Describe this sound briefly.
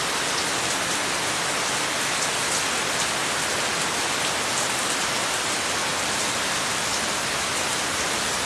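Steady downpour of rain pattering on garden foliage, palm fronds and wet paving, a dense even hiss with a fine spatter of drops.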